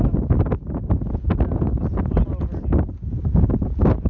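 Wind buffeting the microphone: a loud, gusting low rumble with irregular thumps, and a few words of speech just after the start.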